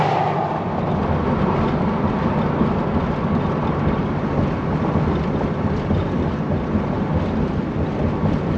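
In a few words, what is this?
motorhome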